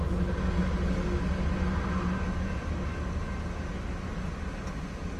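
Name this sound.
locomotive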